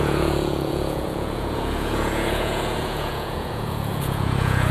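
Yamaha WR155R single-cylinder motorcycle engine idling steadily, getting a little louder near the end.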